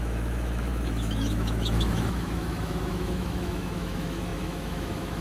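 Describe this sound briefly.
Heavy diesel earthmoving machinery running steadily.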